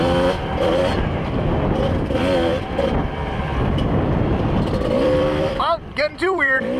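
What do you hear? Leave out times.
Kawasaki KDX220's single-cylinder two-stroke engine pulling a dirt bike along a trail. The engine revs up and drops back again and again as the throttle opens and closes and gears change.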